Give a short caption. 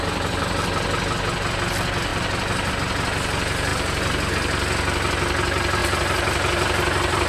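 Tata 407 diesel engine idling steadily.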